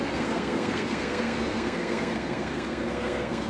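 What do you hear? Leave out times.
Steel roller coaster trains running on their track: a continuous loud rumble.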